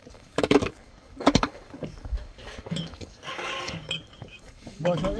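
Stones knocking together in hand, two sharp clacks a little under a second apart, then a short scraping rattle of rock.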